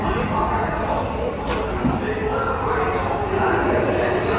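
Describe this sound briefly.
Indistinct background voices of people talking.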